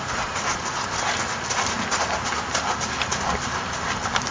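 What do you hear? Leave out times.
Hoofbeats of a horse walking on soft sandy arena footing: a steady, muffled clip-clop rhythm.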